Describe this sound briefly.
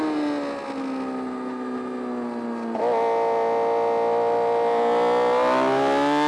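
Racing motorcycle engine heard on board.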